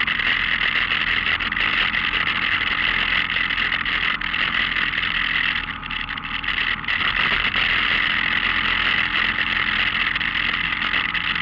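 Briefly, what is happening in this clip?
Off-road vehicle's engine running steadily while it drives a rough dirt trail, under a constant hiss.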